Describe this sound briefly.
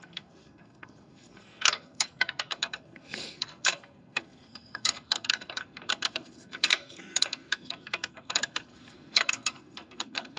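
Metal clicks and clinks of a hand wrench working a bolt loose on the exhaust pipe's mounting bracket, in quick irregular runs with short pauses.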